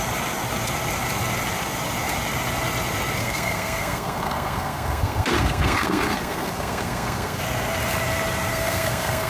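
A small battery-powered toy train's motor whirring steadily as it creeps along slowly. Two short, sharp noises come a little after halfway.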